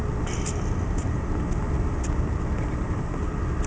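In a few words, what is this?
tennis ball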